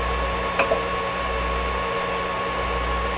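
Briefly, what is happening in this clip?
Creality Ender 5 Pro 3D printer running with a steady hum and whine from its stepper motors and fans as the bed is lowered.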